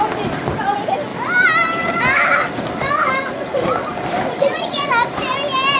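Young children playing and shouting with high, wavering voices, in bursts about one and a half seconds in and again near the end. A single sharp knock just under half a second in.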